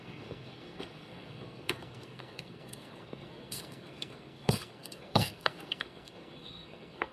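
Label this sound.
draining liquid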